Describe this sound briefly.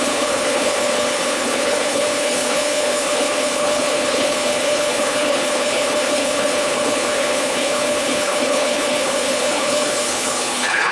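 Automatic package cross-cut saw cutting through a stacked package of sawn timber, a loud steady machine noise with a constant hum.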